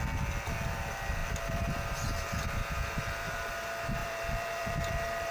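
Refrigeration vacuum pump running steadily, pulling a vacuum on a refrigerator's sealed system through the manifold gauge hoses before recharging with refrigerant. A thin steady whine joins in under a second in.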